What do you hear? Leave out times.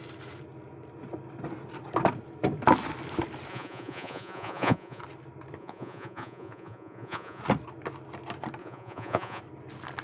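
Plastic containers and art supplies being handled and moved while tidying up: scattered knocks and clicks.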